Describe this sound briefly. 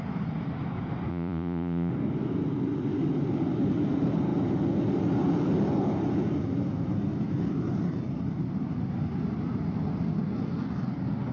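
Jet engine noise from a pair of Eurofighter Typhoon fighters (twin EJ200 turbofans each) at take-off power.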